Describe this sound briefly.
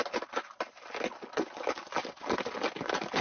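Cardboard shipping box torn open by hand: a quick, irregular run of short sharp rips and crackles.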